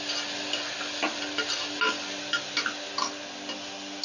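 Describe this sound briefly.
Spoon stirring and scraping onion and tomato as they fry in oil in a pressure cooker pan, with light sizzling.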